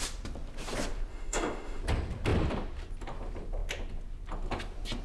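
A door being shut with one loud thump about two seconds in, among several smaller knocks and clicks.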